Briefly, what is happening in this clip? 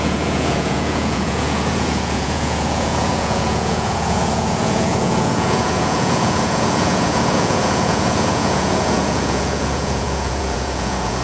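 Cessna 150's Continental O-200 four-cylinder engine and propeller droning steadily in the cockpit, over a constant rush of wind noise.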